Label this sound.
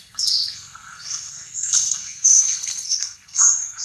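bird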